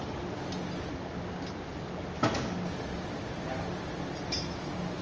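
Metal hand tools knocking and clinking against metal around a steel water pipe: one sharp knock about two and a half seconds in, then two bright, ringing clinks near the end, over a steady low hum.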